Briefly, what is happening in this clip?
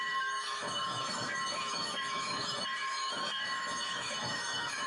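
Many bells ringing without pause, their overlapping tones merging into a steady, unbroken ring.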